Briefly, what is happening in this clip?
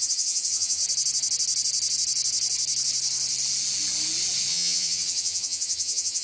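Insects chirring.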